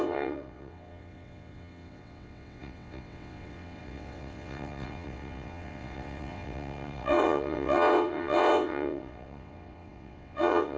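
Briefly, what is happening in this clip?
Approaching commuter train's horn sounding three groups of three short blasts.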